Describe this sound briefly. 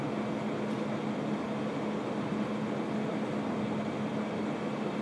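Steady hum of air conditioning and cooling fans, with a constant low tone.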